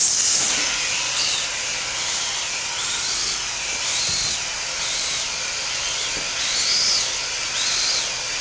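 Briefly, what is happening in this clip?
Vacuum cleaner running with a dusting-brush attachment, its suction hissing steadily as the nozzle is moved over a cat's fur.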